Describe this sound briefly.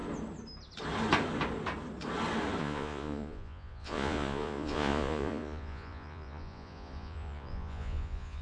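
A Hillman Imp being winched out of a garage on a cable.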